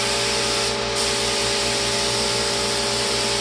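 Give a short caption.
Lacquer spray rig in use: its motor runs with a steady hum while the hose-fed spray gun hisses as lacquer is sprayed, the hiss breaking off briefly several times as the trigger is released.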